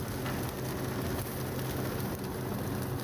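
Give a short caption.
Sonalika 745 III tractor driving a thresher under load: a dense, loud rushing of straw being fed through and threshed over the engine.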